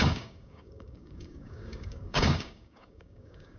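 Two semi-automatic pistol shots about two and a quarter seconds apart, each a sharp crack that trails off briefly.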